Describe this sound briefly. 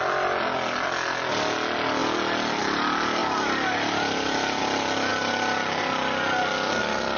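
Off-road 4x4's engine running and revving through a mud course, its pitch rising and falling over a steady noisy background.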